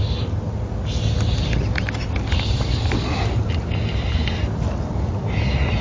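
Spinning reel being cranked in short bursts while a hooked largemouth bass is played in: about five quiet whirring runs of under a second each, with brief pauses between, over a faint low rumble.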